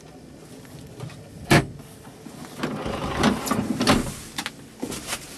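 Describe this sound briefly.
Plastic storage compartment lids and a pull-out refrigerator drawer in a truck cab being opened and shut by hand: a series of sharp knocks and clicks.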